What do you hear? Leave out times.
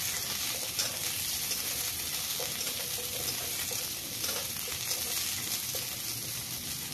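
Whole small onions shallow-frying in a little oil in a stainless-steel kadai: a steady sizzling hiss, with a steel spoon scraping and clicking against the pan as they are stirred.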